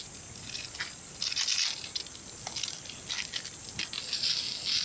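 Campfire of burning wood and a green bamboo cooking tube crackling with irregular sharp clicks and pops, loudest in a quick cluster about one and a half seconds in.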